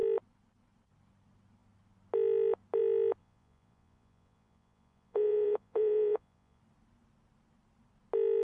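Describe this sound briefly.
British-style telephone ringback tone heard by the caller.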